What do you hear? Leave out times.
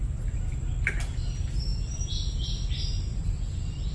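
Short runs of high chirping calls from small animals, over a steady low rumble and a thin, steady high whine.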